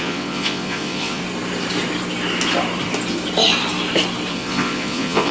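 A room with a faint steady hum, a few soft small sounds, then one sharp slap on a wooden tabletop near the end.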